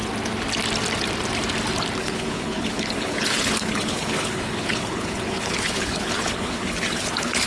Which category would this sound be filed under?
Soundscapes > Urban